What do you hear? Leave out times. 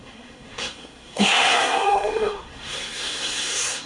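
A man breathing hard with effort.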